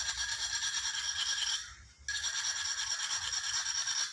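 A screwdriver shaft scraped rapidly back and forth inside a metal tube, a loud, ringing metallic scrape. It comes in two long bouts with a short break about two seconds in.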